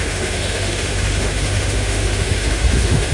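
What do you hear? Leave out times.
River water flowing and trickling steadily, with water pouring over a small fall into the stream.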